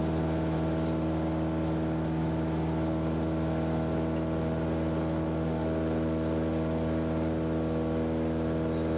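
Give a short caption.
Single-engine light aircraft's engine and propeller running steadily at take-off power, heard from inside the cockpit, as the plane lifts off from a frozen lake and climbs.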